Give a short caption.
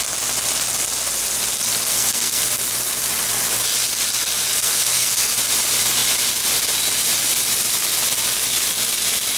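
Beef steaks frying in hot oil in a nonstick frying pan: a steady, high sizzling hiss.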